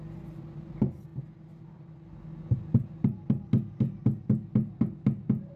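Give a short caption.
Rapid, even tapping of the wooden end of a hammer handle on the aluminium grille of a B&O speaker cover, knocking out a dent from a drop.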